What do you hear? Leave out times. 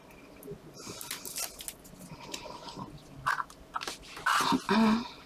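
A small paper cut-out flower being bent and shaped between the fingers: light crinkling and rustling of paper with a few small clicks.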